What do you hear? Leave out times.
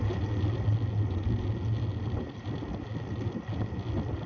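Steady wind rush and road noise from a road bike in motion, heard on a camera mounted on the bike.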